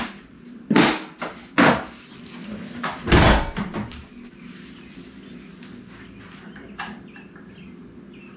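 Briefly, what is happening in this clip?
Irregular clanks, knocks and scrapes of heavy steel parts being handled and fitted: a rear bumper and swing-out tire carrier going onto a Jeep.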